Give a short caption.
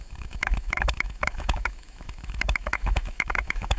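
Mountain bike rattling and clattering as it descends a rough dirt singletrack: dense, irregular knocks from the frame and parts jolting over the ground, over a constant low rumble.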